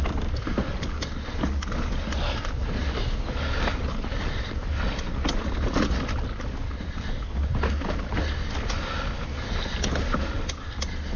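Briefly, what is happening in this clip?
Wind buffeting a camera microphone on a moving mountain bike, a steady low rumble, with frequent short rattles and knocks from riding over rough trail.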